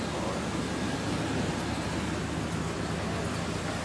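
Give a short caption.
Car engine idling steadily, a constant low rumble under an even hiss.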